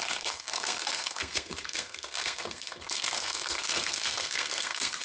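Thin clear plastic packaging sleeve crinkling and crackling as it is worked open by hand and smoothed flat; the crackle turns denser and steadier about three seconds in.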